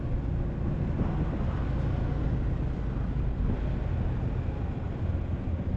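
Motorcycle running steadily on the road, a constant low rumble of engine and road noise.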